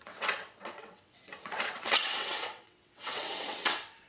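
Metal extension arm of a DeWalt DWX726 miter saw stand scraping as it is pushed into the stand's beam in several short pushes. There is a sharp click about two seconds in and another near the end.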